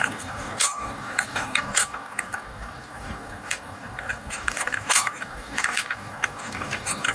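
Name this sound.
cordless drill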